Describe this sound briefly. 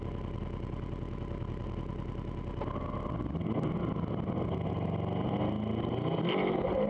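Subaru hillclimb car's engine, heard from inside the cockpit, running steadily at rest.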